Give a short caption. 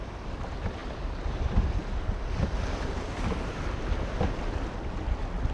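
Fast river current rushing and splashing around a drifting canoe.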